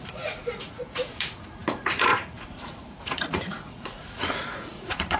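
Disposable aluminium foil loaf pans clicking, knocking and crinkling as they are handled on a wooden cutting board, with a knife scraping around the inside of a foil pan to loosen the baked loaf. The crinkling is loudest about two seconds in.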